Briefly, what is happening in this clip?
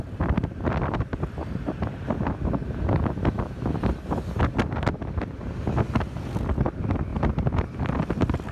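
Wind buffeting the microphone of a motorcycle moving at about 50 km/h, a loud, gusty rumble with constant rapid thumps. The bike's running noise blends in underneath.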